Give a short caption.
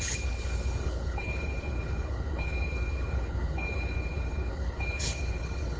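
MBTA HSP46 diesel locomotive running with a steady low engine rumble.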